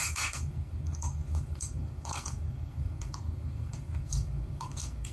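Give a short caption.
Thin tool scraping and clicking inside a metal lipstick tube as the lipstick is dug out.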